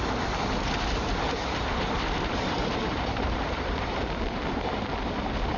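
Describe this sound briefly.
Moving passenger train heard from an open coach door: a steady rumble of wheels on rail mixed with rushing air, and a few sharper clicks.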